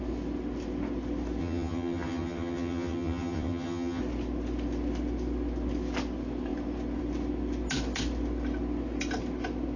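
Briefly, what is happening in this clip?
Metal clutch parts of a VW Beetle engine being handled by hand.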